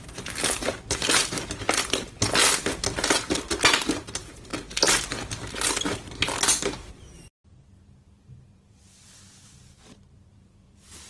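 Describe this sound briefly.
Slime covered in red metallic foil flakes being pressed and kneaded by hand, the foil crinkling and crackling in rapid, dense bursts.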